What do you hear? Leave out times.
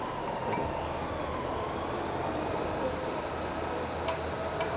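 A steady machine whine whose pitch slowly wavers up and down.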